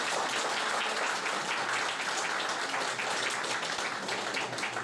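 Audience applauding: many hands clapping together in a dense patter that dies away near the end.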